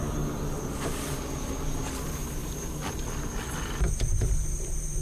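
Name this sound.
insects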